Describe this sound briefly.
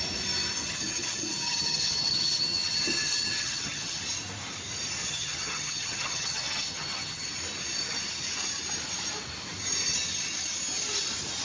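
Loaded ethanol tank cars of a freight train rolling past, their wheels squealing on the rail in several high, shifting tones over the steady rolling noise.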